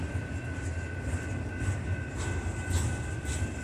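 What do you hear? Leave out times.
Freight train cars rolling past: a steady rumble of steel wheels on the rails, with irregular clicks and clanks and a faint steady high-pitched ringing over it.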